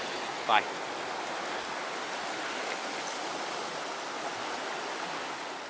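Shallow stream running over a stony bed: a steady rush of water.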